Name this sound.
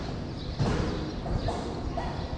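bang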